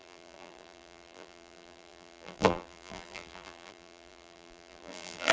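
Two sharp thumps about three seconds apart as a pencil is jabbed into an inflated balloon that does not pop, each followed by a little rubbery rustle. A faint steady hum runs underneath.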